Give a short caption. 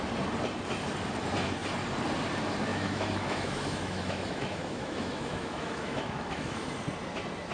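WAP-5 electric locomotive horn sounding in a shrill, cuckoo-like pattern: one short high note.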